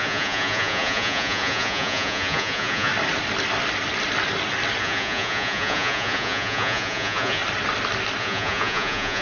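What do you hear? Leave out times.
Tuna pieces frying in hot cooking oil in a pan.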